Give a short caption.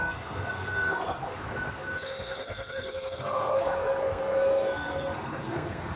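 A foil-covered baking pan is pulled from the oven and set on the stovetop.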